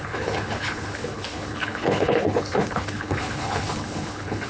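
Kitchen handling noise: a quick cluster of knocks and clatters about two seconds in, as things are put away on a counter, over a faint steady hum.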